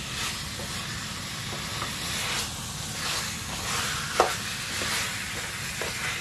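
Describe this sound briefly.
Beef rendang sizzling in a stainless steel pan as it is stirred with a spoon, a steady hiss with scattered knocks of the spoon against the pan.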